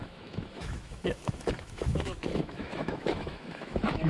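Heifers stepping and shuffling on a farm track as they are sorted, with irregular hoof knocks and scuffs, and a brief shout from one of the people herding them.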